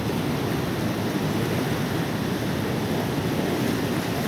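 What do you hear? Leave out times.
Fast-flowing floodwater of the swollen River Nene rushing steadily, the river running dangerously high after heavy rain.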